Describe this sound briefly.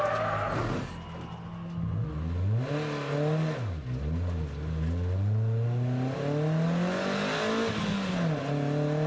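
Racing MG F's four-cylinder engine heard from inside the cabin, revving up and dropping away again and again through gear changes and lifts, with tyres squealing and skidding in places.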